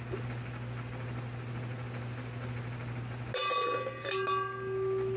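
Metal objects knocked together about three and a half seconds in, then twice more in quick succession about a second later. Each strike leaves a clear ringing tone, the last one held for over a second, a ring that sounds like steel.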